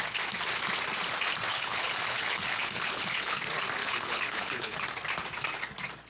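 Audience applauding: many people clapping at once, starting abruptly and dying away near the end.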